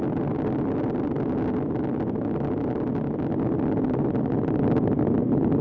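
Space Shuttle Atlantis's rocket roar: a steady, crackling rumble from the solid rocket boosters and the three main engines, the main engines throttled down to 72% of rated thrust through maximum dynamic pressure. It grows slightly louder toward the end.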